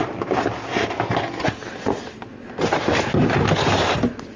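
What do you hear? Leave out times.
Kitchen handling noises: a string of sharp clicks and knocks with rustling as a cardboard egg box is handled on the counter.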